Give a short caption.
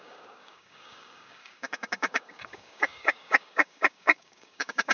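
Mallard duck call blown in three quick runs of loud, close quacks.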